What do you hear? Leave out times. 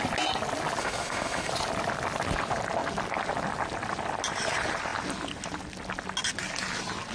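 Vegetable curry bubbling in a large aluminium pan, with a steady simmering hiss. A metal spatula stirs it, knocking and scraping against the pan with a series of sharp clinks.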